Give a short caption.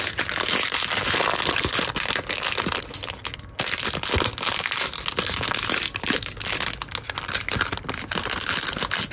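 Plastic and foil toy packaging crinkled and torn open by hand.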